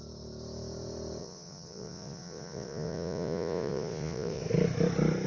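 Motorcycle engine running, growing louder over the last few seconds into a rough, throbbing note.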